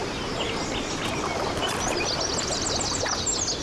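Birds chirping: a quick run of short, high-pitched notes begins about halfway through, over a steady soft background of outdoor ambience.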